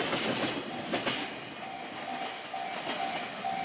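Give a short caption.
A level-crossing warning bell rings in a steady repeating ding. A long freight train of tank wagons passes close, its wheels clattering in a fast clickety-clack over the rail joints.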